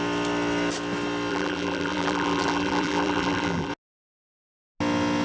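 A loud, steady machine hum holding one unchanging pitch, with a single click about a second in. It drops out completely for about a second near the end.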